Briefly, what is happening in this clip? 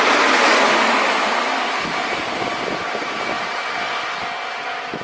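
Passenger train on the Yosan Line passing close by.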